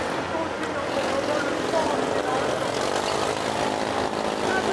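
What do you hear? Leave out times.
Several small stock-car engines running together and revving up and down, with voices over them.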